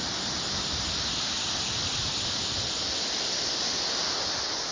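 Surf breaking and washing on a shingle beach, a steady hiss, with wind buffeting the microphone as a low, uneven rumble.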